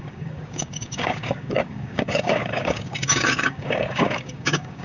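Metal hand tools clinking and rattling against one another as they are picked up and handled, a series of short sharp clinks with a denser jangle a little past three seconds in.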